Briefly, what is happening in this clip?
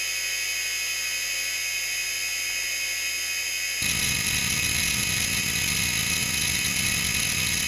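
A Fujitsu M2903SGM seven-platter 5400 rpm SCSI hard drive spinning with a steady high whine.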